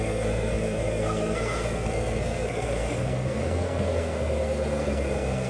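Chevrolet Corvette Stingray C7's 6.2-litre LT1 V8 running at idle, steady and even, its note shifting a little lower-down for a couple of seconds about halfway through.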